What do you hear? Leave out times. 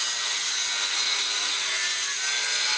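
Angle grinder with an abrasive cut-off disc cutting through aluminium plate.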